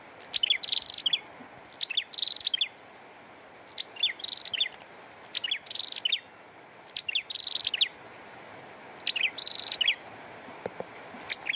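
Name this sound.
songbird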